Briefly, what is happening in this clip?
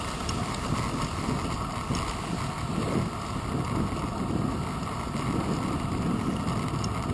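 Steady low rumble of wind and road vibration on a handlebar-mounted GoPro Hero 2 while a bicycle rides along a paved path.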